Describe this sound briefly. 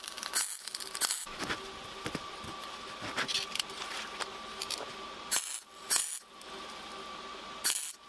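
MIG welder welding a steel motorbike chain, a crackling, spattering arc with a faint steady whine.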